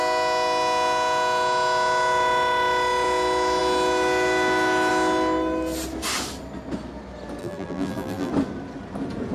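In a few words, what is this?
locomotive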